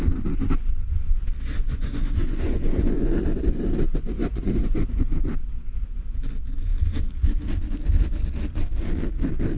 Sound effects > Other
I wanted to have a sample of a traditional scratching, brushing trigger that ASMRtists could loop, layer, and use (as well as anybody else, of course!) If you'd like them- I have some recommendations on using it for ASMR and relaxation oriented stuff! Using it as-is as a mono track is great, but I think it gets extra tingly when you layer it onto two tracks, offset the timing by anywhere from seconds to minutes, and set one track to 90% L and the other the 90% R (90% gets you a 'closer' sound with this than 100% L/R panning!) Would love to hear anything you use this in, but not required!